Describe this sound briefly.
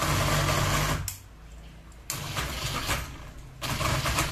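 Ceiling fan running with only one blade and a ball of yarn hanging from its hub, rattling and shaking in loud, uneven surges as it spins badly off balance.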